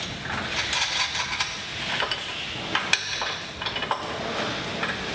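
Scattered metal clicks and clinks as a boom bracket and its bolts are fitted by hand onto an aluminum sprayer boom, over a steady background noise.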